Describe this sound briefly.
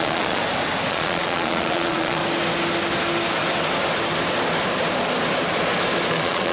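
Steady rushing of a whitewater mountain stream tumbling over rocks.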